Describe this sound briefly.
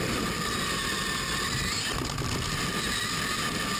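R/C monster truck driving on gravel, heard from a camera mounted on its chassis.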